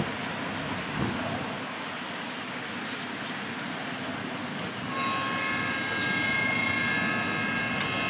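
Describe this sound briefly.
Loaded sugarcane bins of a narrow-gauge cane train rolling steadily past: a continuous rumble of wheels on rail with occasional light clicks.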